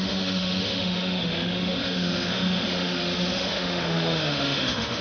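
Turbocharged diesel engine of a John Deere light super stock pulling tractor running flat out under the load of a weight-transfer sled. The pitch holds steady, then sags about four and a half seconds in as the engine is pulled down by the sled.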